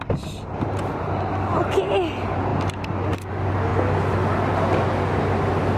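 A thump at the start, then the steady low hum of idling vehicle engines, with a brief murmur of voices.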